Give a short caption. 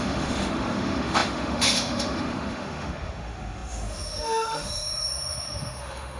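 Mack LR garbage truck's diesel engine running.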